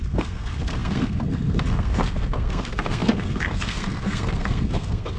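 Wind buffeting the microphone in a steady low rumble, with many irregular sharp clicks and clatters of handling through it.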